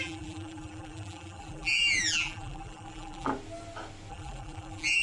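A bird calling twice, each call a short falling screech about half a second long, the two about three seconds apart, over a faint steady hum. A light knock sounds about three and a half seconds in.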